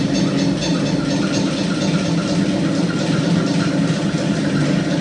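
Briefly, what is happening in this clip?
Home-built magnet crankshaft machine with stacked flywheel discs, driven by a small 24 V electric motor on a 12 V battery, running steadily with a low mechanical hum.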